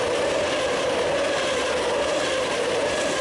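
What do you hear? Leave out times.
Union Pacific mixed freight train passing at about 48 mph.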